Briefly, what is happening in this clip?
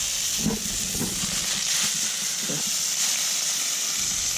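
Catfish fillets frying skin side down on a hot flat-top barbecue plate: a steady, even sizzle that starts abruptly.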